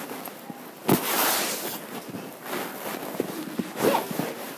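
A sudden rushing hiss starts sharply about a second in and fades after about a second, among scattered knocks and clicks of classroom handling.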